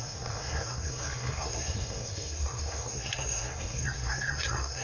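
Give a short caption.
Steady high-pitched chorus of insects, unbroken throughout, with scattered short chirps and a low rumble beneath.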